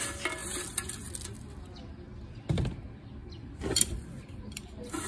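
Dry, crumbled herb leaves pouring into a dark metal pan, a steady crackly rustle, with two dull knocks against the pan about three and four seconds in.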